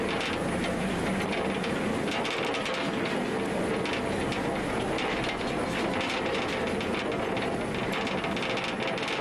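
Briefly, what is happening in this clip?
A small mine train running along its rails through a rock tunnel: a steady rumble and clatter of wheels, with many small clicks.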